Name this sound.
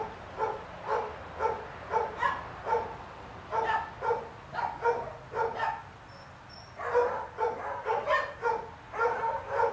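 dog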